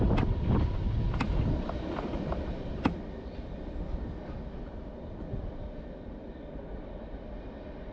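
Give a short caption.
Freight train's last tank car rolling over the track, heard from between the rails.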